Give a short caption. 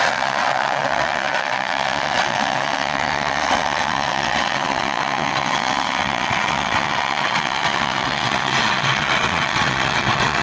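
Boeing 757-200 jet airliner's engines on landing approach as it passes low overhead.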